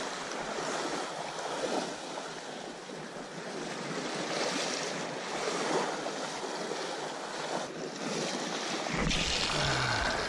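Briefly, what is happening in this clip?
Sea surf washing against a rock shelf, swelling and easing.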